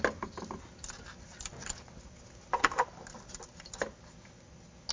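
Light plastic and metal clicks and rattles of a throttle body and its wiring harness connectors being handled, with a sharp snap right at the start as the MAP sensor connector is plugged on. A few more scattered clicks come about three and four seconds in.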